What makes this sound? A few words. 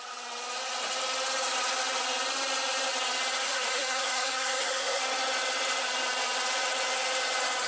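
motor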